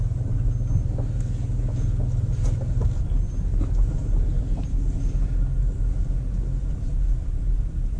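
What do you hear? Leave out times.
Steady low rumble of a car being driven, heard from inside, with a few faint clicks and rattles.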